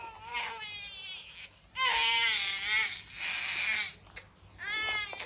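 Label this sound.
baby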